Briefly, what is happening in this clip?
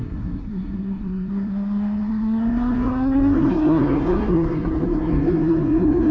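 Suzuki GSX-R sport bike's inline-four engine running hard on the road.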